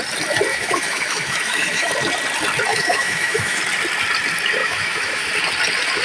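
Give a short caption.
Water from a running tubewell pouring out of its outlet pipe into an irrigation channel, a steady splashing rush.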